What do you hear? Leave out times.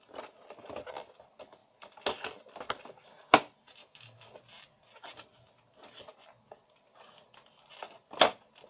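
Cardboard box and plastic packaging being handled and unpacked: cardboard rubbing and scraping as the inner tray slides out, with scattered clicks and knocks on a wooden desk.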